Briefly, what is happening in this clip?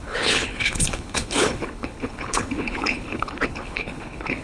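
Close-up biting and chewing of crispy roasted pork belly (liempo), its hard, crackling skin giving many sharp, irregular crunches.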